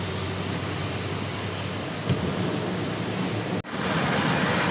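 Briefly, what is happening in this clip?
Heavy rain on a moving car and its tyres on the flooded highway, a steady hiss heard from inside the cabin.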